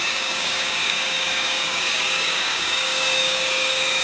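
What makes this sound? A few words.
wet dry vacuum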